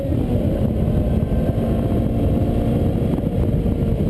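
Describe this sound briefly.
Lotus Exige engine heard from inside the cabin on track at speed, over steady road and wind noise.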